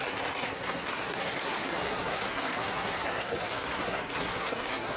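Many brown paper bags rustling and crinkling at once as a roomful of students pull them down over their heads, a dense steady crackle that thins out near the end.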